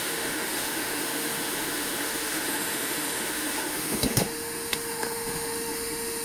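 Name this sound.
motor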